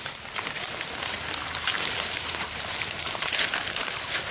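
Water hyacinth leaves and stems rustling and crackling as they are pulled up by hand out of wet mud, a dense run of small crackles and snaps.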